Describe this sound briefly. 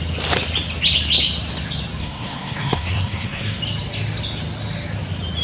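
Steady high-pitched drone of forest insects such as crickets.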